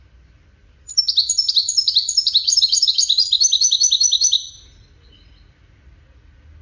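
European goldfinch singing one fast, twittering phrase of rapid repeated high notes, starting about a second in and stopping abruptly about three and a half seconds later.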